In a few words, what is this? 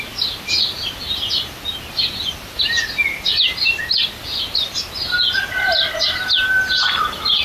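birds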